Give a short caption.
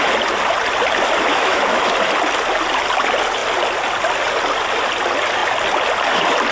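Fast-flowing river water rushing past a small dam, a steady, unbroken noise.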